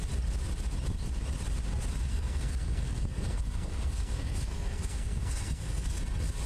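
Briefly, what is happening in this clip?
Freight cars of a long mixed freight train rolling past close by: a steady, loud rumble of steel wheels on rail, with a few faint knocks.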